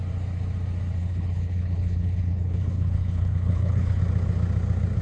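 Volkswagen Mk5's engine running at a steady low idle, heard from inside the cabin, as the car creeps in reverse.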